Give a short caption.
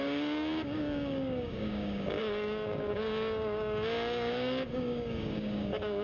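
Single-seater formula race car engine heard from on board, pulling hard away from a standing start. The pitch rises and steps down at each upshift. Later the revs repeatedly fall and climb again as the car brakes, shifts down and accelerates through a run of bends.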